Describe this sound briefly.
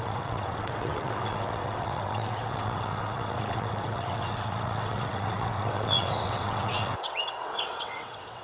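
Wood campfire burning under a hanging kettle, a steady rush with faint scattered crackles.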